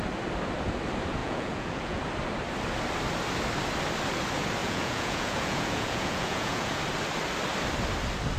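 Steady rushing wind buffeting the microphone, with a stronger low gust near the end.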